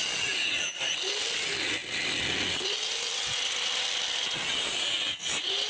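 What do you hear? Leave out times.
Electric grinder grinding the edge of a steel plate down to a marked circle, in two long runs with a brief break between them.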